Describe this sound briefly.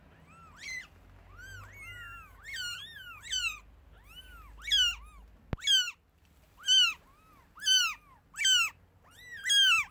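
Newborn kittens, about five or six days old, mewing.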